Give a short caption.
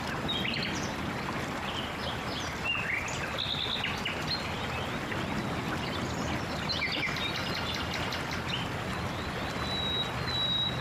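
Several wild birds calling and singing, short chirps and phrases scattered throughout.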